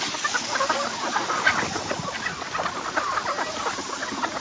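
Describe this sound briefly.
A large flock of chickens clucking and calling all at once, many birds overlapping, crowding in to be fed.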